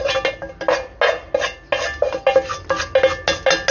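A utensil clinking repeatedly against a dish in a quick, irregular run of strikes, about five a second. Each strike rings briefly at the same few pitches.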